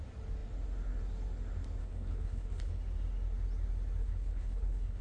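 Low, gusty rumble of wind on the microphone, growing louder about half a second in.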